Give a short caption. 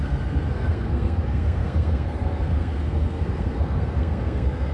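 Long-distance passenger train running slowly alongside a station platform, a steady low rumble and rolling noise heard from an open carriage window.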